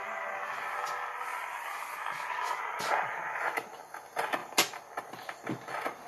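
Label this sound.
phonograph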